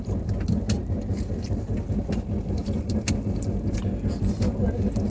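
Steady low rumble of a moving passenger train, heard from inside the coach, with scattered light clicks of plastic spoons on foil food trays.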